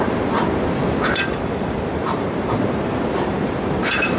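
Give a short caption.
Two 20 kg kettlebells clinking against each other with a short metallic ring as they are lifted between the chest and overhead.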